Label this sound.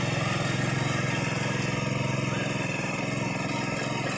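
power tiller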